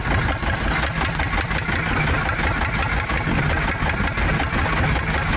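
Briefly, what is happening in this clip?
Fishing boat's engine running steadily at low speed, with a fast, even beat of firing strokes.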